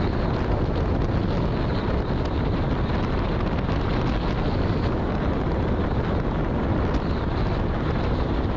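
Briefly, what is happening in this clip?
Steady rush of wind buffeting the microphone, with a deep rumble underneath, as from a moving vehicle.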